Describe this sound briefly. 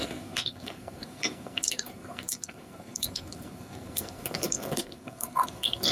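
Crunching and chewing of banana-syrup-glazed corn puffs.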